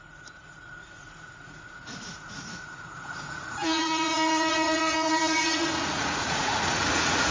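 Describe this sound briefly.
Passenger train approaching.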